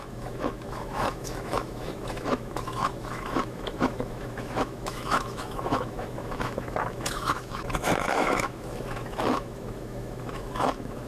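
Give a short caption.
Freezer frost being bitten and chewed.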